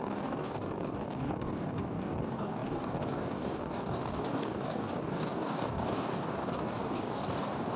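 Steady riding noise from a Hero Glamour motorcycle at low speed: wind rushing over the microphone, with the bike's 125 cc single-cylinder engine and tyres running underneath.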